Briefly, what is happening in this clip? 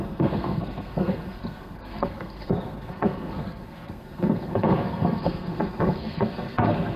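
Live ringside sound of a bare-torso grappling bout: scattered sharp slaps and thuds from palm strikes, kicks and feet on the canvas, coming at irregular moments through the whole stretch.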